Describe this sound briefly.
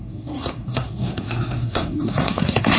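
Paper and plastic packaging rustling and crinkling as the phone's clear jelly case and paper inserts are lifted out of the box.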